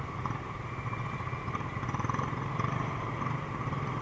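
Small motor scooter engine running at low speed in slow, crowded traffic, with other motorcycles close by; a steady, pulsing engine note.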